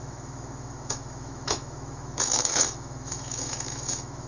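Tarot cards being handled: two light taps, then a short rustle of cards about halfway through and softer rustling after it.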